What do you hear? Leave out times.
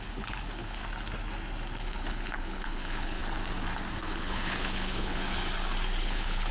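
A car driving slowly along a wet gravel driveway and passing close by, its engine hum and tyre noise growing steadily louder as it approaches. Faint footsteps crunch on gravel throughout.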